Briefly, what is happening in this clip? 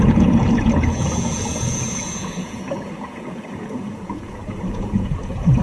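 Scuba diver breathing through a regulator underwater.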